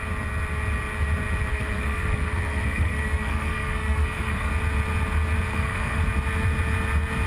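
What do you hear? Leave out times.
A-Stock hydroplane's racing outboard engine running flat out, heard from on board with a steady high tone.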